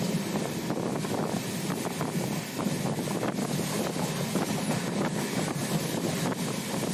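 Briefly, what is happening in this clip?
Jan Shatabdi Express train running at speed: a steady rumble of wheels on the rails, with wind noise.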